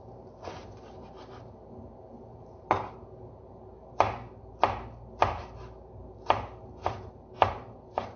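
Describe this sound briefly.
Chef's knife chopping raw chicken breast into small dice on a cutting board.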